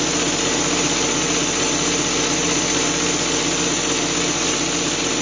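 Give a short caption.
Air compressor for the texture hopper gun running steadily, with a motor drone and a high hiss.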